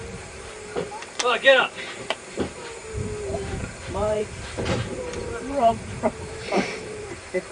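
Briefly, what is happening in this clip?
Indistinct talk from several people, mostly faint, with a few scattered knocks.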